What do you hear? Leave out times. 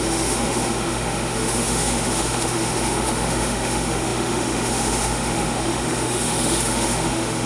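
Milling machine table power feed running, a steady motor and gear hum as it drives the table along its travel toward the power-feed stop.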